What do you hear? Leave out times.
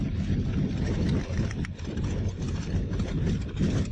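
Floatplane's piston engine running as the plane speeds across the lake on its floats, mixed with rushing wind and water spray from the floats.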